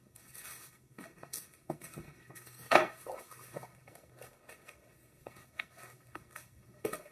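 Handling noises as items are moved and set down: scattered rustles and light clicks, with one sharper knock about two and a half seconds in.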